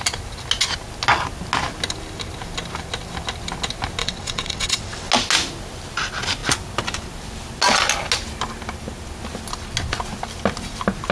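Light clicks and clinks of a screwdriver and small metal carburetor parts being handled as the accelerator pump is taken off, with two louder clacks about five and a half and about eight seconds in.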